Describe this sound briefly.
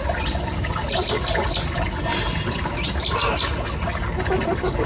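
Chickens foraging in dirt and dry leaf litter: faint, scattered scratching and pecking ticks over a low outdoor hum.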